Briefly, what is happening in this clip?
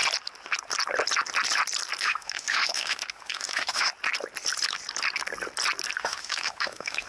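Underwater sound of a speared fish being handled on a speargun shaft.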